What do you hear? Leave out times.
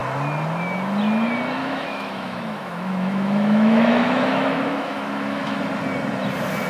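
2010 Shelby GT500's supercharged 5.4-litre V8 through its exhaust, accelerating hard through the gears in drive-bys.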